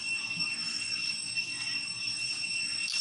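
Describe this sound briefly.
A steady, high-pitched drone of insects in the forest.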